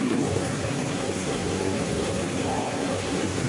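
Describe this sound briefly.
Rice mill machinery running steadily: electric motors and belt-driven paddy-cleaning machines giving a loud, continuous mechanical hum.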